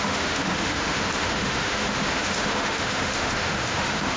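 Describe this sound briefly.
Steady rain falling.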